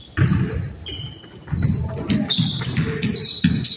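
Basketball being bounced on a court during play, a series of repeated thumps, with voices in the background.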